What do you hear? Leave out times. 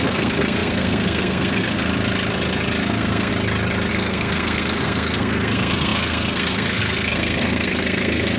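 Outrigger boat's engine running steadily under way, a loud, even drone with a steady hiss over it.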